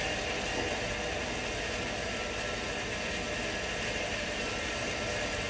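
Grundfos Alpha HWR hot water recirculation pump running, a steady, even hum with water moving through the copper lines.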